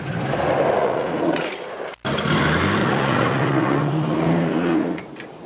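Motor vehicle engine accelerating, its pitch rising under loud rushing noise, heard in two stretches with an abrupt cut a little under two seconds in.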